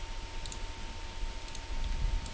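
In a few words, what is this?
computer mouse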